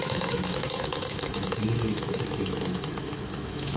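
A spoon pressing and stirring cooked tomato pulp through a fine mesh strainer: wet squelching with quick scraping clicks, busiest in the first two seconds and thinning after. This is the straining step of homemade tomato ketchup.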